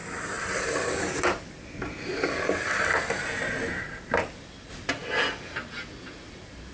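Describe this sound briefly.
A marking pencil scratching across fabric along a metal ruler, in two longer stretches of strokes, with scattered sharp clicks and taps as the ruler is shifted and set down on the table.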